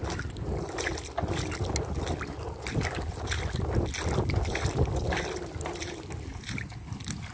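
Wind buffeting the phone's microphone on an open tidal flat, a steady low rumble, with irregular small splashes and scrapes in shallow water and wet sand.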